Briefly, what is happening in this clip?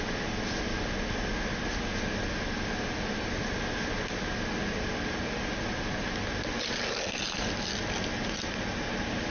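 Steady low hum of store machinery, with a faint steady tone.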